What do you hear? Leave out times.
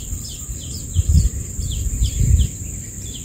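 Shrike chicks begging in the nest.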